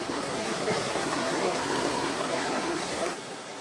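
Creek water pouring out of corrugated culvert pipes into a pool, a steady rushing churn of white water from the creek's returning flow. It turns somewhat quieter a little past three seconds in.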